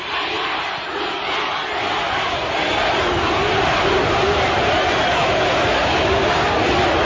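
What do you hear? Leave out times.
A huge rally crowd shouting and chanting together.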